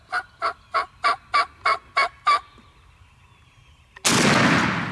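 Wild turkey calling, a run of about nine evenly spaced notes at roughly three a second. Then, about four seconds in, a single loud shotgun shot that fades away.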